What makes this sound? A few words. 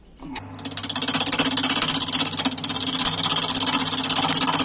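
wood lathe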